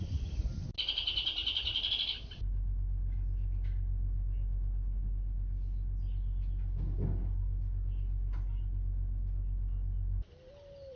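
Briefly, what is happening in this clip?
A short burst of rapid, high bird chirping.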